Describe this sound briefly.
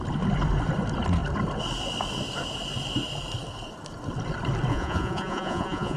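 Scuba diver breathing through a regulator, heard underwater.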